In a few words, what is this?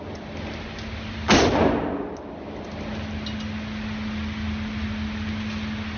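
rifle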